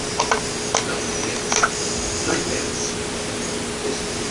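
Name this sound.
clicks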